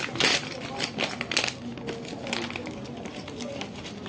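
Small clear plastic bag of metal game pieces crinkling as it is handled and set down in a lined game-box tray, with light clinks of the pieces inside. The sharp rustles come in the first second and a half or so, then the handling goes quieter.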